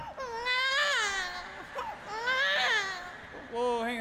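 A man's high-pitched vocal wail, shown off as a novelty vocal trick: two long cries, each rising and then falling in pitch.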